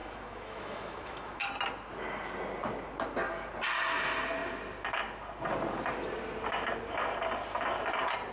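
Steel parts at a steam locomotive's coupling-rod crank pin clinking and scraping as they are handled by hand. Scattered sharp clicks are followed by a longer scrape about three and a half seconds in, then a quick run of light, ringing metal clinks that stops shortly before the end.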